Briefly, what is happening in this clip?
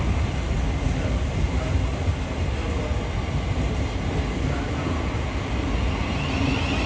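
Electric multiple-unit passenger train running along the platform.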